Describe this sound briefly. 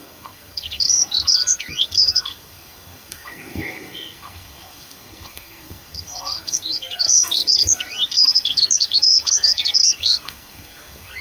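Small birds chirping in quick, high twittering bursts, three main bursts with scattered single chirps between.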